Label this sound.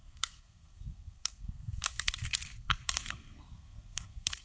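crackling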